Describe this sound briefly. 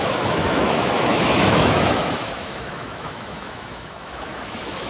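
Small ocean waves breaking and washing up a sandy beach, the foaming water hissing up the shore and draining back in slow surges.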